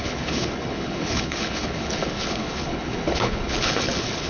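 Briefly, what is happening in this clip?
A subscription box and its packaging being handled and opened: rustling and crinkling.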